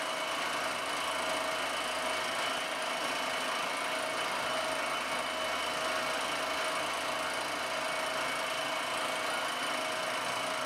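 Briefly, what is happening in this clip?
Circa-1948 Gorton 8-1/2D vertical milling machine taking a continuous cut in an aluminum casting as the table feeds.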